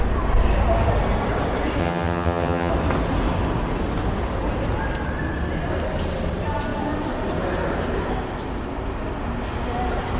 Ieper, België - last post
each day, since 1928 at 20.00 last post is played at the Meenenpoort in Ieper
this recordign is made on an ondinary day
it is very remarkable how fast cars start driving trough the gate again after the last post was played for that day
rememenbrence is for different worlds